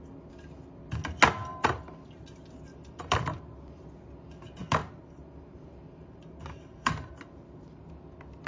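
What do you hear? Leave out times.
Eggs, strawberries and pudding cups set one at a time into clear plastic fridge-organiser bins.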